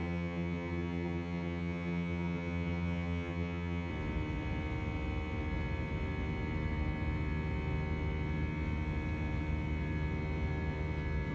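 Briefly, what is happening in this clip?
Airliner cabin noise in the climb after takeoff: the jet engines' loud, steady drone heard from inside the cabin, with many steady humming tones over it.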